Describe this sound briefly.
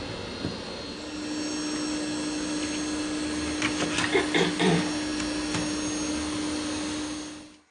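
Light clicks and taps of small phone parts and a precision screwdriver being handled on the workbench.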